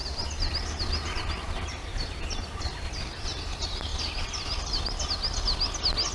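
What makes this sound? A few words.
birds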